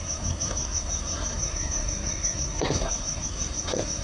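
A cricket chirping steadily in short high pulses, about five a second, over a low hum. A single sharp knock about three seconds in.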